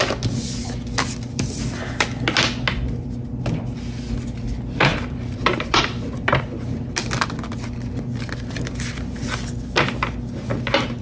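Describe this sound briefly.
A deck of oracle cards being shuffled and handled.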